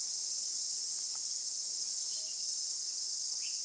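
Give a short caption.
Steady high-pitched insect chorus.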